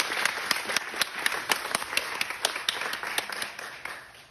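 Small audience applauding, with one person's sharp claps close by standing out, dying away near the end.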